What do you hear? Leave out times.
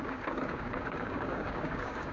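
Mountain bike (Santa Cruz Hightower) rolling down a dry, rocky dirt trail: tyres crunching over loose dirt and stones in a steady rush of noise, with many small clicks and rattles from the bike.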